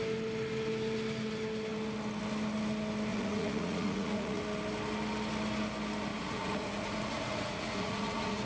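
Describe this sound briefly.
Claas Jaguar self-propelled forage harvester chopping maize, its engine and chopper running steadily under load with a held whine.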